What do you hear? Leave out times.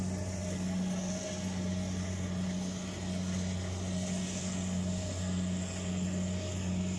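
Rice combine harvester running as it reaps, its engine giving a low, steady drone.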